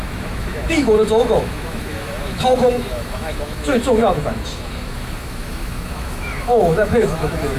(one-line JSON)
{"title": "Zhongzheng District, Taipei - Protest", "date": "2013-10-09 19:34:00", "description": "Speech, University professors and students gathered to protest, Sony PCM D50+ Soundman OKM II", "latitude": "25.04", "longitude": "121.52", "altitude": "11", "timezone": "Asia/Taipei"}